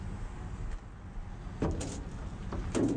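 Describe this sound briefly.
A vehicle engine idling steadily with a low hum.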